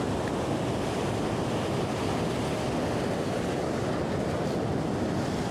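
Ocean surf breaking and washing over rounded shoreline boulders: a steady, unbroken rushing of white water.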